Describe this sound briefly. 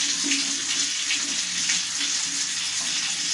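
A thin stream of water from a bathroom tap falling steadily into a ceramic washbasin: a constant splashing hiss.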